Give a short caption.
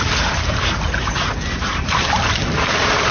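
Water splashing and pouring over an elephant during its bath.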